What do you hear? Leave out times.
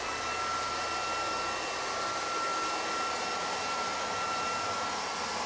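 Redroad 17 Lite cordless stick vacuum on turbo mode.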